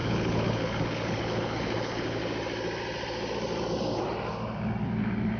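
Diesel engine running steadily at a constant speed, with a low, even hum.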